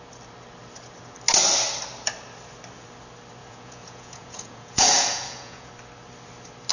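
Two sharp metallic snaps about three and a half seconds apart, each with a short ringing tail, and a few small clicks in between. They come from pliers snapping off the metal clamp on a steering rack's bellows boot as it is worked loose.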